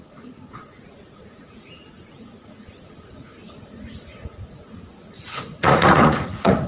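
A steady, high-pitched chorus of insects drones on. Near the end come a few loud, sudden knocks and rustles, close by.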